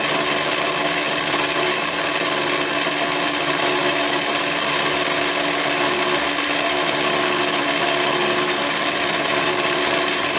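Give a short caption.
Direct-drive pillar drill motor running at about 1200 RPM with an end mill cutting along the edge of a metal bar, a steady, slightly chattery milling cut.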